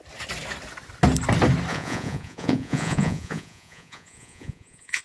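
Water glugging out of a plastic jug and splashing over a muddy pistol onto the sand, loudest from about a second in. Near the end, a few sharp metallic clicks as the HK USP Compact .45's slide and controls are worked, which is hard going because the mud-fouled gun won't decock and its slide binds.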